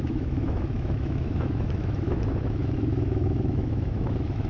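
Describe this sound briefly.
ATV engine running while riding a rough dirt trail, with some rattling over the ground.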